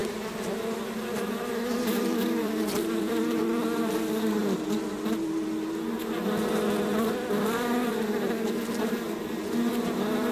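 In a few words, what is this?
bee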